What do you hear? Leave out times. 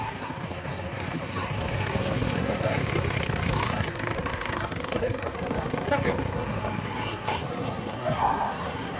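Classic cars driving slowly past one after another, their engines running at low revs.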